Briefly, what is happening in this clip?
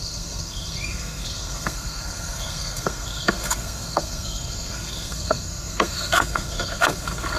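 Insects chirping steadily, with short chirps from a bird a few times.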